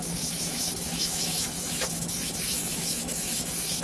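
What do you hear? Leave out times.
Airbrush spraying acrylic paint: a steady hiss of compressed air that cuts out briefly a few times as the trigger is let go, over a low steady hum.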